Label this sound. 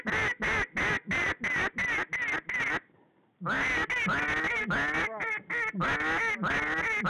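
duck call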